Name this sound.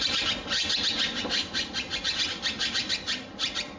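magpie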